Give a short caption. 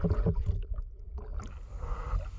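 Rushing river water close to the microphone, steady and loud, with scattered small knocks.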